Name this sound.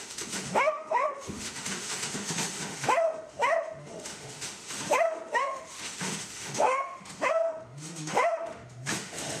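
puppy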